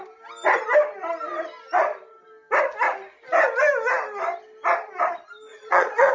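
Siberian husky howling and giving short woo-woo barks, about ten quick calls in a row that waver in pitch, with a fainter steady howl held underneath.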